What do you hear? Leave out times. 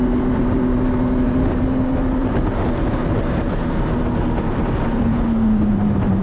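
BMW E46 3 Series engine pulling hard, heard from inside the cabin: a loud, steady drone whose pitch climbs slowly under acceleration.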